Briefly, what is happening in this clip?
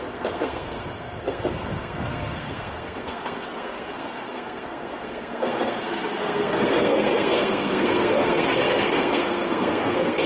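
Two-car 103-series electric train passing over a level crossing.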